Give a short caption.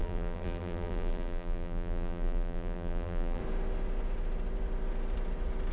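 Kubota KX033-4 mini excavator's three-cylinder diesel engine running at wide-open throttle under load on a steep climb, heard from inside the cab. The engine note holds steady with no sag, so the power loss it is being tested for is not showing.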